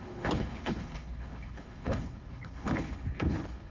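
Power tailgate motor hum stopping just after the start, then a series of sharp clunks and clicks of latches and doors, the loudest two close together near the end, as a rear door is opened.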